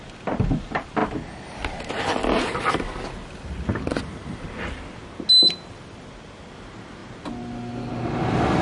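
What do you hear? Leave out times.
Electrolux FFAD7033R1 dehumidifier starting up.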